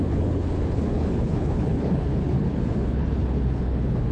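Mercury 60 outboard motor running at speed, driving a small skiff across open water: a steady low drone under rushing water and wind buffeting the microphone.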